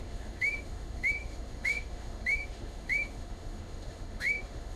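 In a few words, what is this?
chirping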